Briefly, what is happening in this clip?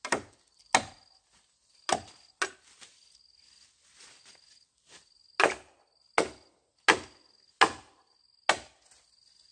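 A blade chopping into wood.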